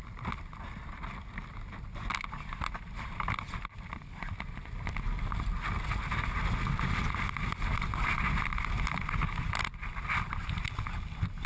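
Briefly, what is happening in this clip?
Wind buffeting a GoPro camera mounted on a kitesurfing kite's strut: a steady low rumble with frequent short snaps and knocks.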